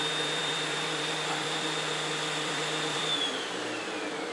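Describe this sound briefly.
Oliver 1044 benchtop planer running with a steady high whine.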